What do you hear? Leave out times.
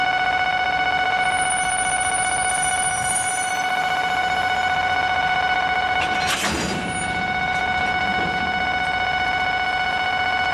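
Japanese level-crossing warning alarm ringing steadily, a loud pitched tone.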